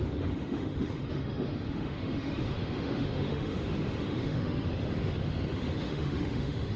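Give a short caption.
Freight train cars rolling past at speed, a steady, unbroken noise of steel wheels running on rail.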